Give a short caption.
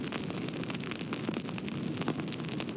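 Forest fire burning.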